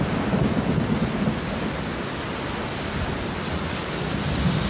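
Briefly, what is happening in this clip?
Steady rain falling with low rolls of thunder.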